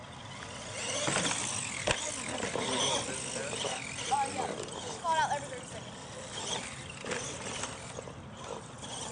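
R/C monster truck driving on turf, its motor revving up and down with a whine that rises and falls, busiest in the first half. A single sharp knock about two seconds in.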